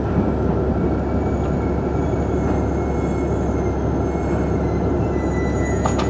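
Cabin sound of a KiHa 110 series diesel railcar running along the line: a steady rumble of engine and wheels on the track. Faint high squeals come and go, and two sharp clicks come close together about six seconds in.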